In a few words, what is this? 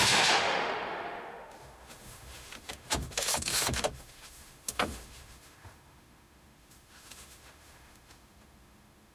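rifle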